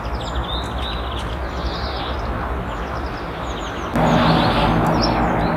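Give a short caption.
Small songbirds at a winter feeder chirping and calling, many short high chirps in quick succession, over a steady low hum.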